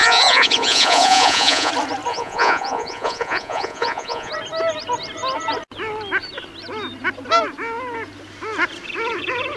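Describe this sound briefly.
A flock of long-tailed ducks calling: many overlapping yodelling calls from the drakes, each note rising and falling in an arch.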